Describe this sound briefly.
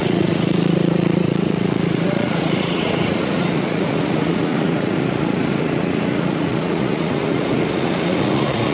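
Motorbike engine running steadily under way, with the noise of the surrounding scooter traffic: a continuous low drone with road noise above it.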